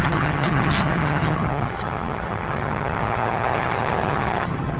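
Street traffic and a vehicle engine running under short hisses of an aerosol spray-paint can sprayed onto cardboard. A single sharp knock sounds about one and a half seconds in.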